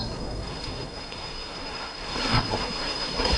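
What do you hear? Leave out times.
Birds chirping in short groups of quick high chirps over a steady background hiss of outdoor ambience.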